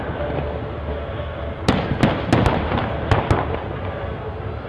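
Aerial fireworks shells bursting: a quick string of about seven sharp bangs starting about two seconds in, over a steady background hiss.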